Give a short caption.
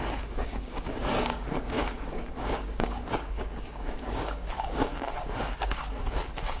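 Close-up crunching of a block of compressed shaved ice being bitten and chewed: a dense, continuous crackle of breaking ice.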